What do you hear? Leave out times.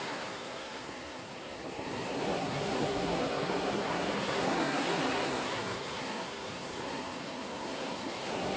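Small ocean waves breaking and washing up a sandy beach.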